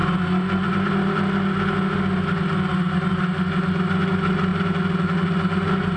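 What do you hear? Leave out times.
DMZ AIMQ II drone's electric motors and propellers running steadily in flight: a loud, even hum with small shifts in pitch as it manoeuvres, picked up close by the camera mounted on the drone.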